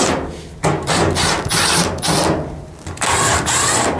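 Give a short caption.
Milwaukee Fuel cordless driver backing out the screws that hold the front drum assembly of a Samsung dryer, running in several short stop-start runs.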